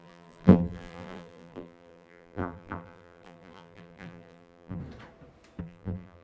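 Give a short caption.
Hands and climbing shoes knocking and slapping against holds on a plywood home climbing board as a climber moves up it: a string of knocks and thuds.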